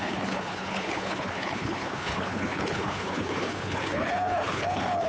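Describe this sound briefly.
Poolside ambience at a swim race: a steady wash of water and crowd noise over a low hum.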